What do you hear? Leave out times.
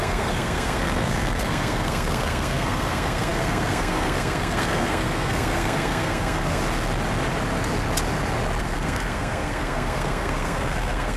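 Steady road and engine noise inside a moving car's cabin, a constant low rumble that does not rise or fall, with a few faint ticks.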